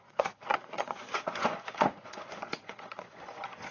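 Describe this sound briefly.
Diecast car multipack box being handled and opened: irregular crinkling and crackling of packaging with scattered sharp clicks and knocks.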